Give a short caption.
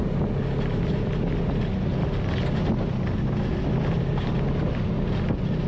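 Polaris RZR side-by-side's engine running steadily as it drives along a dirt trail, with wind buffeting the microphone and scattered small knocks from the tyres on the ground.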